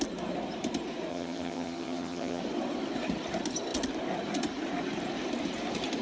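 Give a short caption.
Coal-fired 3½-inch gauge live-steam model locomotive of Penrhyn Quarry Railway 'Charles' running along the track: a steady, rapid mechanical running noise of its exhaust and small wheels on steel rail, with scattered sharp clicks.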